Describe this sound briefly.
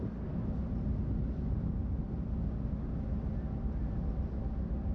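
Ship's engines and machinery droning steadily, heard on board a ferry, with a constant low hum and wind on the microphone.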